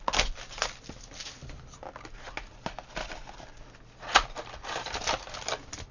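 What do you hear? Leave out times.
Plastic shrink-wrap crinkling and tearing as it is peeled off a trading-card box, with cardboard rustling and scattered sharp crackles as the box is handled and opened.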